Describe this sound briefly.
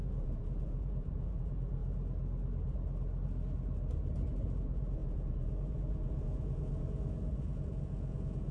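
Inside a Scania Citywide articulated bus under way: steady engine and drivetrain drone with a whine held at one pitch, road rumble, and light rattles now and then.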